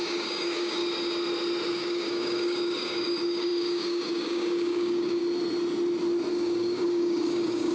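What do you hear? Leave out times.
FedEx McDonnell Douglas MD-11 trijet's jet engines running at taxi power as it moves past.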